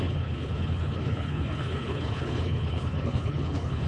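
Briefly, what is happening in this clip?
Two Class 68 diesel locomotives, with Caterpillar V16 engines, working towards the platform.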